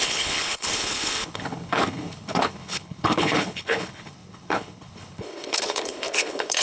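A steady hiss for about a second and a half, then cuts off; then a series of irregular knocks and clanks as cut lengths of rusty steel rectangular tubing are set down and shifted against each other on a plastic workbench, a few with a short ring.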